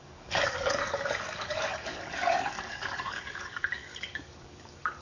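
Water poured from a plastic tub into a 3D-printed plastic mold form, splashing as it fills. The pour starts suddenly about half a second in and tails off near the end, followed by a single drip.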